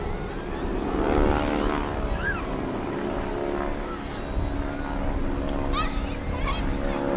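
Steady drone of the SNJ/T-6 Texans' nine-cylinder radial engines as the warbirds pass, with crowd voices on the beach.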